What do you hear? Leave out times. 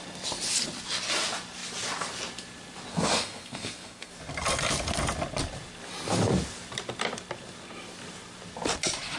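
Scattered clicks, taps and short rustles in irregular bursts with pauses between, over a faint steady hum.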